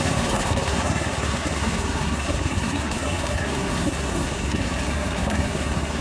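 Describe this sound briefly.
Dragon asphalt mixer running steadily with its burner firing and its drum rotating: a dense, even machine drone with a few faint held tones. This is the initial heating stage, which brings the asphalt millings in the drum up to about 350–400 degrees.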